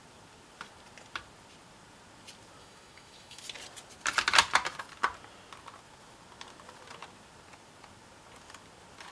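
Plastic clicks and rattles as an NCE ProCab throttle handset's case and circuit board are handled and fitted back together, with a brief cluster of louder clicks about four seconds in.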